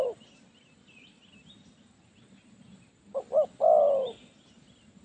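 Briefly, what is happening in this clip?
Spotted doves cooing.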